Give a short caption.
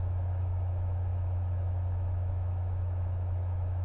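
Steady low electrical hum with a faint hiss and no distinct snips or other events.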